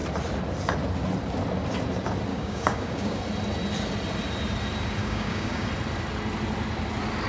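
Articulated city bus with a biogas engine driving slowly past close by over cobblestones: a steady running rumble, with a couple of sharp clicks about a half and two and a half seconds in.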